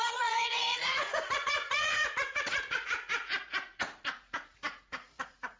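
A woman laughing hard: a held, drawn-out laugh for about a second, then a run of short laughing bursts that come further apart and grow fainter toward the end.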